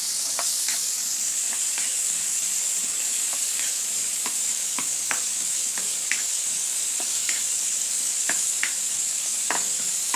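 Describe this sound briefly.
Hot oil sizzling steadily under whole galunggong (round scad) frying in a pan and onion, garlic and tomato sautéing in a wok.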